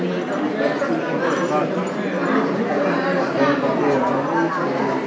Soundscapes > Urban
Field recording taken in the square of a small mountain village in the Maritime Alps in Italy, at 10 a.m., when the few people present are shopping in the shop and having breakfast at the bar. In the background, the sound of coffee cups and glasses, people talking, the trickling of a fountain, birds (Italian sparrows, swallows) and the slow flow of quiet life.